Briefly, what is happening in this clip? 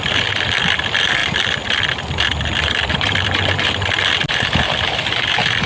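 Bicycle riding along a gravel trail: steady tyre noise with many small rattles and knocks as the bike and handheld camera jolt over the bumps.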